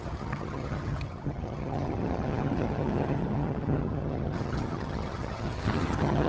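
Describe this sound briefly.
Sea waves breaking and washing over shore rocks just below, swelling and ebbing in several surges.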